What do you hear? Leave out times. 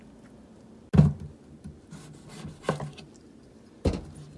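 Chef's knife cutting a firm young pumpkin on a wooden cutting board: scattered single knocks of the blade against the board.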